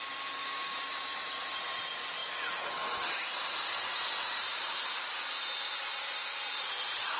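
Bosch 18-volt cordless track saw cutting 18 mm MDF along its guide rail, a steady hissing run of the motor and blade, with the cordless vacuum drawing off the dust. The sound cuts off abruptly near the end.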